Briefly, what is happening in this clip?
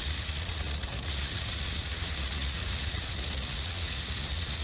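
Freefall wind rushing over a skydiver's camera microphone: a loud, steady deep rumble with a hiss above it.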